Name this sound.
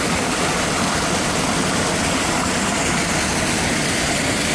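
waterfall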